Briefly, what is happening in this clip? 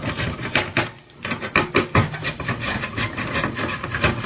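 Phillips screwdriver turning out the screws of a Dell OptiPlex CPU cooler: many irregular clicks and a rasping scrape of the driver in the screw heads, with handling of the metal heatsink.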